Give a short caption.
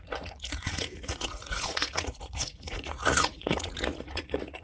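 Close-miked eating: a person biting into and chewing spicy fire-noodle (buldak) wraps, a dense run of small crunches and wet mouth clicks throughout.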